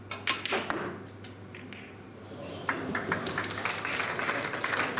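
Snooker cue striking the cue ball with sharp clicks of ball on ball as the green is potted, then audience applause starting about two and a half seconds in.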